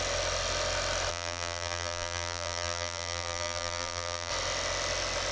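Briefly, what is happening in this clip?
Yamato industrial sewing machine running continuously at speed, stitching tape fed off reels through a binder attachment.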